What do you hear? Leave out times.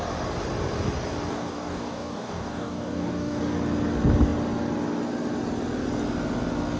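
Trane central air conditioner outdoor condenser units running: a steady low hum with the rush of air from the condenser fan.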